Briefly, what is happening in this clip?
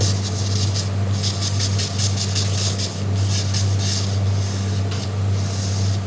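Willow drawing charcoal scratching and rubbing on drawing paper in short repeated strokes, faint, as dark areas are filled in. A low steady hum runs underneath.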